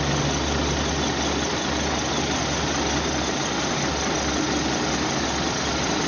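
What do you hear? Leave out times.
Rear-mounted diesel engine of a coach bus idling steadily.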